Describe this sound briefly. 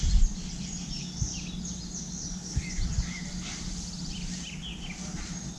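Woodland ambience with birds chirping, many short high calls scattered throughout.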